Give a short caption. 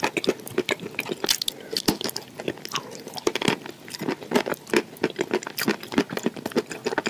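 Wet, sticky eating sounds of a thick paste scooped up by hand and eaten: lip smacks and chewing with many sharp, irregular clicks.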